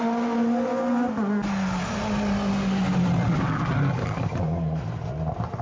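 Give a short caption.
Rally cars driven hard on a wet tarmac stage, one after another. Their engines rev up and fall away through gear changes and lifts off the throttle.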